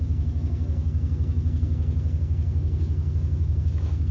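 A train's diesel engine idling while the train stands at the platform, heard inside the passenger coach as a steady low rumble with an even, fast throb.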